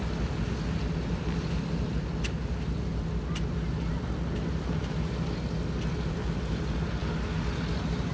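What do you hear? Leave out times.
Radial piston engines of WWII four-engine bombers running at a steady idle, a deep even drone with no change in pitch or level.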